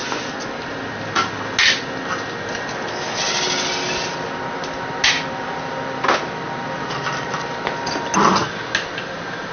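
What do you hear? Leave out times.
Scattered metallic clicks and clinks of tools on the bare OM617 diesel block as the number three connecting rod cap is unbolted, with two short whirring runs of a cordless ratchet.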